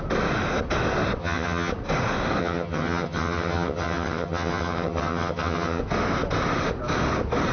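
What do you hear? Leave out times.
Gravity-feed spray gun hissing steadily as it sprays PU paint onto a steel wheel, laying down a red base coat, with short regular breaks in the hiss.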